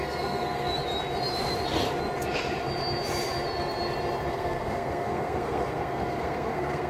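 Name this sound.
diesel locomotive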